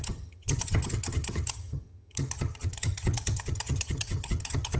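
A felting needle stabbing repeatedly into wool on a bristle brush felting mat, with fast, even taps several times a second. It comes in two runs, with a short pause about one and a half seconds in.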